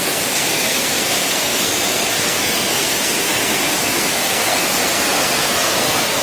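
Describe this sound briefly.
Bigăr waterfall pouring over moss-covered rock into a fast, muddy river: a steady, unbroken rush of falling water.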